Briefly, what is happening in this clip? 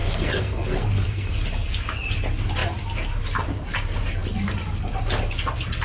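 Black sow and piglets snuffling and nosing about on a wet concrete pen floor, making scattered wet clicks and smacks, over a steady low hum.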